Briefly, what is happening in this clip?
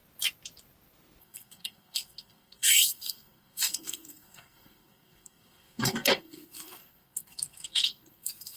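Small plastic zip-lock bag crinkling and clicking in the hand in scattered bursts.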